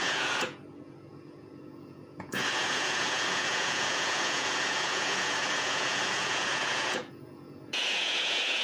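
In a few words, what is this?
steam iron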